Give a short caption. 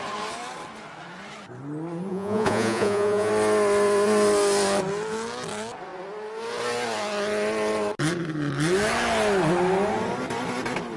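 Car engine revving up and down over loud tyre squeal and skidding, as in drifting or racing.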